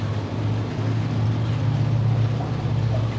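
Steady low hum with water running and trickling: aquarium circulation pumps moving water through a reef tank system.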